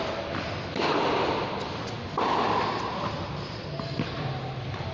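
Tennis balls struck by rackets: three sharp pops about a second and a half apart, each echoing in a large roofed court, then a lighter tap.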